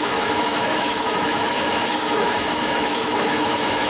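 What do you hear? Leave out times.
Cylinder honing machine running its 220-grit stones in a Ford Model A engine block bore under a flood of honing oil.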